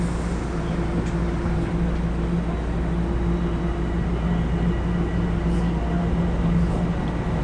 St Patrick Station, Toronto, ON, Canada - Toronto Subway, from St. Patrick to Spadina
Recorded while taking a TTC subway train from St. Patrick station to Spadina station.